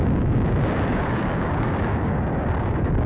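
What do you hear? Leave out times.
Loud rushing wind noise from air streaming past the microphone of a camera mounted on an RC glider in flight, swelling and easing as it goes.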